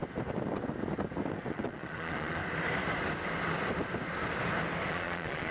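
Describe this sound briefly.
Car travelling along a road.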